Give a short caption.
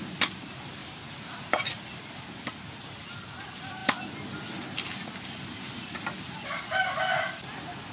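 Meat cleaver chopping into the husk of a young green coconut on a wooden chopping board.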